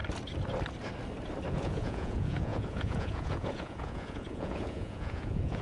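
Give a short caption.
Mountain bike descending a dirt downhill trail: tyres rolling over the ground with a constant patter of small clicks and rattles.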